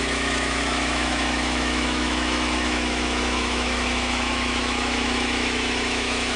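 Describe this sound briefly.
Machinery running steadily with a constant motor hum.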